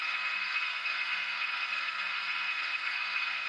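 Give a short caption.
Sampled Class 67 diesel engine sound, the GM-EMD 710-series engine, played by a Zimo sound decoder through an OO gauge model locomotive's small speaker. It runs steadily at an even level, with a thin tone that has little bass.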